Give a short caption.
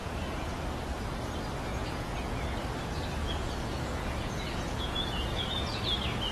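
Outdoor ambience fading in.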